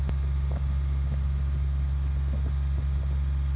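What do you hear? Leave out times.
Steady low engine drone of the hydraulic power driving a Casinjac Model 282 casing jack as it pulls on well casing.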